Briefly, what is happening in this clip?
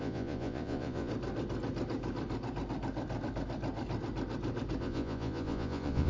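Brother PE800 embroidery machine stitching at a fast, steady rhythm, its needle clattering as it goes.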